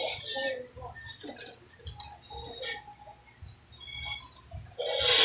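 Hand tools working electrical wire: a few sharp clicks and snips of pliers and wire strippers on the wire, with light handling noise. A louder hiss of about a second comes about five seconds in.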